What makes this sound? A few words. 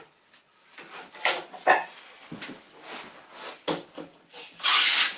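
hand plane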